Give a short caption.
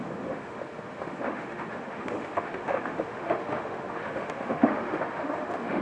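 Rain pattering.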